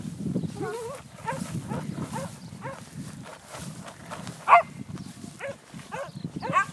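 Alpacas humming and calling as they are herded: many short, nasal pitched calls that bend up and down, repeating every half-second or so, with one louder call about four and a half seconds in. A low rustling noise runs underneath.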